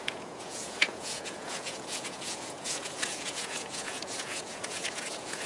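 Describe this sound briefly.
Socket wrench on a long extension unscrewing a 12 mm bolt that has just broken free on a Toyota VVT-i engine's timing-chain support: irregular metallic clicks over a steady rubbing, scraping noise.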